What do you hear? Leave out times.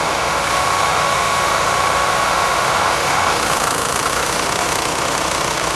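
Small gas engine of a hydraulic log splitter running steadily throughout.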